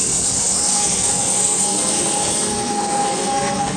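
Comeng electric suburban train pulling away and passing close by, its traction motors whining and rising slowly in pitch as it gathers speed over a steady electrical hum.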